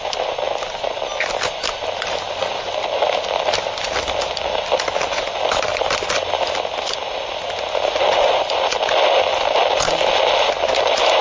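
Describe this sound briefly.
Vintage FM/AM radio static with scattered crackles and pops.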